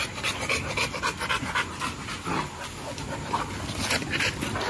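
Dogs panting quickly during rough play-wrestling, several short breaths a second.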